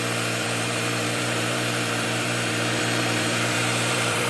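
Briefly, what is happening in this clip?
Wood-Mizer portable band sawmill's Kohler gas engine running steadily under load while the band blade cuts through a log.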